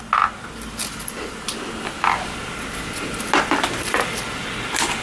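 A few light, scattered taps and clicks of small styrofoam balls being set down on cardboard candy boxes and plastic-wrapped candy in a basket.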